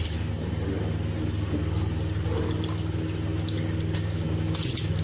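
Soaked rice tipped off a slotted steel spoon into a pot of watery masala, with wet splashes and slops, about at the start and again near the end. A steady low hum runs underneath.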